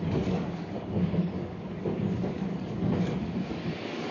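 SM31 diesel shunting locomotive running past with a rake of flat wagons: a steady low engine drone with small swells in level. A little before the end it gives way to an even wind-like hiss.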